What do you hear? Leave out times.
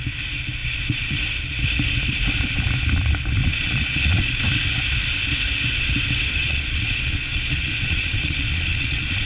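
A car driving on a gravel road, heard from a camera on the bonnet: a steady low rumble of tyres on loose gravel under a constant hiss.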